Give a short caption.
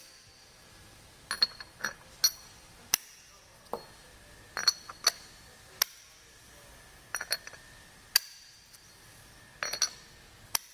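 Steel quick-change jaws being set onto Schunk KSX 5-axis vises and locked in place one after another: a run of sharp metallic clicks and clinks in irregular clusters, some ringing briefly.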